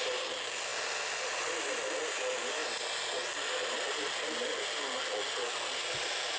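Steady, loud static hiss of a weakly received broadcast, with a muffled voice faintly buried beneath it.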